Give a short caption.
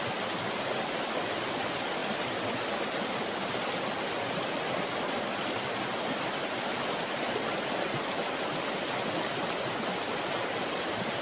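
Steady, even rushing noise of water.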